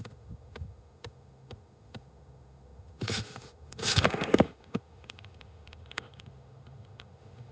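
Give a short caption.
Handling noise on a handheld camera's microphone: rustles and irregular clicks and knocks.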